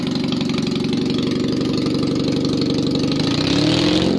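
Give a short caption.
Citroën 2CV air-cooled flat-twin engine, bored out to 652cc, running loudly with no exhaust fitted on its first start after a rebuild.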